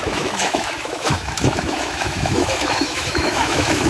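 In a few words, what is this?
water splashing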